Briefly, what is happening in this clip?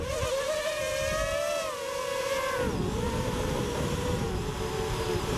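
FPV quadcopter's electric motors and propellers whining, the pitch rising and falling constantly with the throttle, over a rush of air.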